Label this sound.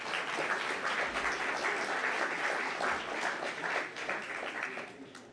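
audience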